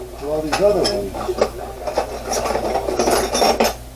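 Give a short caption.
Metal U-bolts and hardware clinking and rattling in a plastic container as they are rummaged through by hand, in irregular bursts with sharp clicks, over a steady low hum.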